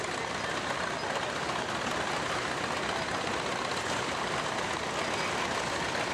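Antique farm tractor engines running steadily at low speed.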